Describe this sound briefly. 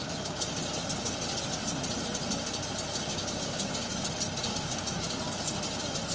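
Tractor engine running steadily as it tows a round baler across a field.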